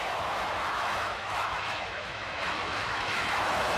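A Sukhoi Su-57 fighter's twin jet engines at high thrust during takeoff and climb-out: a steady rushing noise that swells near the end.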